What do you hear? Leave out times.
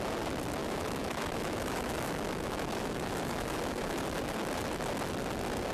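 Steady loud rush of wind and electric motor and propeller noise picked up by the onboard microphone of an FPV model plane flying at full throttle.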